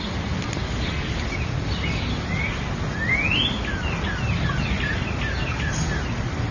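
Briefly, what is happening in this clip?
Shallow forest stream flowing steadily over its bed, with small birds chirping over it.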